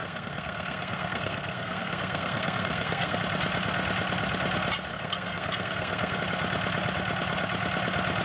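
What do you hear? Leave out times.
Engine of a small tracked well-drilling rig running steadily with a low hum.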